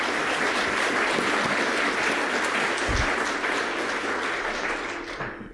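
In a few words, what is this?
audience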